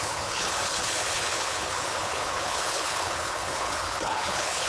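Beans, diced capsicum with its liquid, and chopped vegetables being stirred in a hot stainless steel saucepan: a wet shuffling and scraping that swells and fades in waves, with a single sharp click about four seconds in.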